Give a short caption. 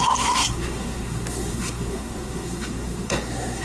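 A utensil scraping and tapping against a stainless steel stand-mixer bowl and its beater to knock sticky peanut butter loose.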